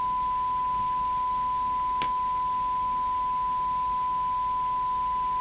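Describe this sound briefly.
Steady 1 kHz test tone heard from a President Walker CB radio receiving a tone-modulated signal from a signal generator during alignment.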